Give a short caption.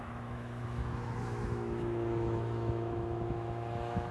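Jet aircraft passing on landing.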